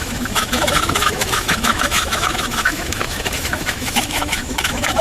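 Small knife cutting and scraping a piece of wood by hand, a run of light, irregular clicks and scrapes, with one sharp knock right at the start.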